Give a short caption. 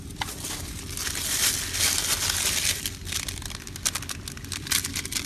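Plastic bag crinkling and rustling with many small crackles as hands handle it, in two spells.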